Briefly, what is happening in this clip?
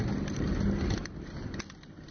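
Bicycle being ridden over a concrete sidewalk: tyre and wind noise on the microphone, with the frame rattling and clicking over the cracks in the pavement.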